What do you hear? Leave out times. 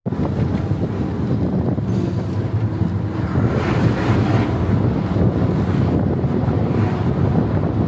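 Steady engine, road and wind noise of a moving bus heard at an open window, with vehicle horns.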